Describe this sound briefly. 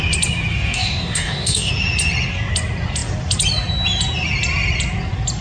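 A squirrel giving rapid, sharp high-pitched chip calls in irregular runs.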